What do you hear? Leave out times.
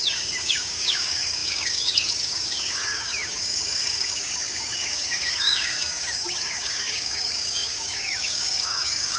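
Birds chirping and calling in many short, quick notes over a steady high insect drone.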